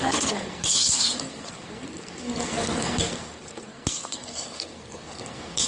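A utensil stirring and scraping glutinous rice with chicken in a hot pan, sizzling, with a few sharp knocks of the utensil against the pan.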